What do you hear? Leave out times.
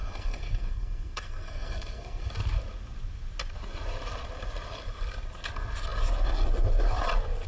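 Skateboard wheels rolling over the concrete of a skate bowl, the rolling sound swelling and fading again and again as the rider carves up and down the walls, with a few sharp clacks of the board.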